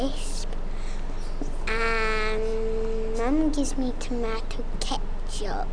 Sports Hall talking lunch with 1/2H
UK, 8 March 2011